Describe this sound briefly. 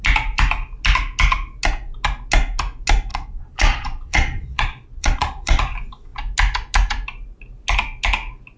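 Typing on a custom keyboard with Zeal Clickiez clicky switches in a 3D-printed PLA case: quick, uneven runs of very loud, sharp key clicks. The hollow printed case acts a little like a loudspeaker.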